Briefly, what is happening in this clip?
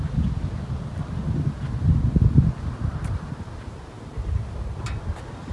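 Uneven low rumble of wind buffeting the microphone outdoors, with a few faint clicks scattered through it.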